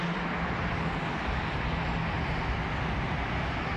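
Steady road traffic noise, a continuous hum with no distinct events, with a faint low hum that fades out about halfway through.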